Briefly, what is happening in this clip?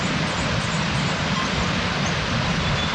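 Outdoor mountainside ambience: a steady rushing noise with a few faint high chirps.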